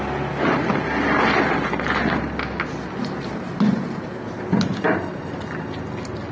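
Hand plastering work on a metal-lath wall: rough scraping against the plastered surface, then a few sharp knocks of a tool or hand on the wall or lath in the second half.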